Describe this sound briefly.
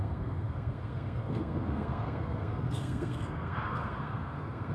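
Boeing 747-400 freighter's four jet engines at takeoff power.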